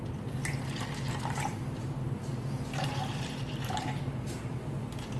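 Watermelon punch poured from a glass bottle into plastic cups: a faint trickle with a few small splashes and drips.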